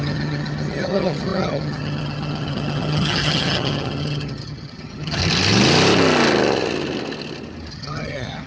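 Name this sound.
car exhaust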